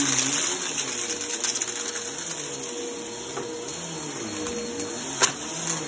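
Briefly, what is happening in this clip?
Bagless upright vacuum cleaner running on carpet.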